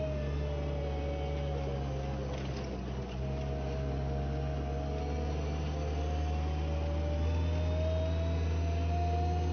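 Hoftrac compact loader driving, its engine running with a steady low hum and a drive whine that dips briefly about two and a half seconds in, then rises steadily as the machine gathers speed.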